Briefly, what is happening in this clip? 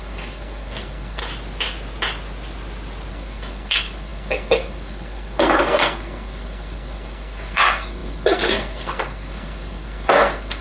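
Scattered clinks and knocks of kitchenware being handled on a countertop.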